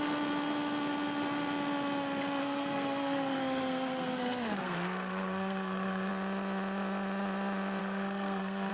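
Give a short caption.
Nitro RC car's two-stroke glow engine, heard close up from a camera on the chassis, running at high revs.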